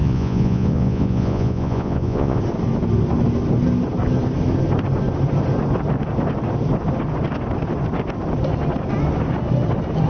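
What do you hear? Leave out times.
Honda RS125 motorcycle engine running under way, with the engine pitch rising a few times as it picks up speed. Heavy wind buffets the microphone.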